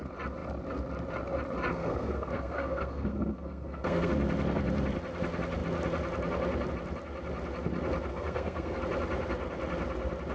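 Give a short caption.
Riding noise from a bicycle on a wet road: wind rushing over the camera microphone and the tyres running on wet tarmac.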